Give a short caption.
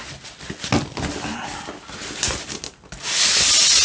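Cardboard box and polystyrene packing being handled: scattered knocks and rustles.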